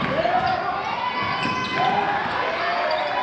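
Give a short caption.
Basketball being dribbled on a hardwood gym floor, with players' and spectators' voices echoing in the gym.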